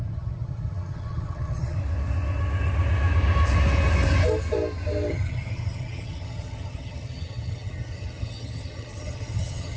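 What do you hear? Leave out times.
Amtrak passenger train passing close by.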